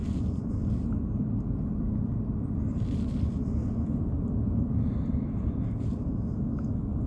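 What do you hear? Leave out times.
Steady low rumble of a vehicle's engine and tyres rolling slowly along a paved road, heard from inside the cab.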